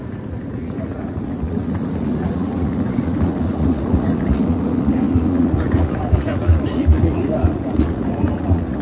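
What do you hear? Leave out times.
Busy city street ambience: passers-by talking and a tram on the tracks alongside.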